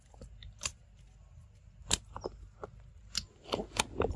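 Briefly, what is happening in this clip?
Dry leaf litter and twigs crackling and snapping underfoot.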